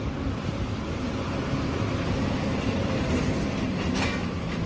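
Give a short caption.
Bus engine running under way, heard from inside the cabin over road rumble.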